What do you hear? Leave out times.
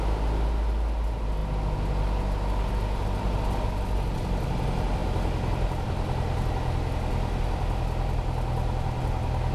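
Cessna 172M's four-cylinder Lycoming O-320 engine and propeller running steadily on final approach, heard inside the cockpit.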